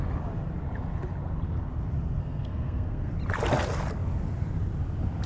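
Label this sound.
water splash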